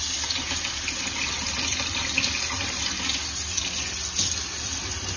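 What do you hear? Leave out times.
Kitchen tap running into a stainless-steel sink, water pouring over soaked raisins and prunes as they are rinsed by hand in a plastic sieve.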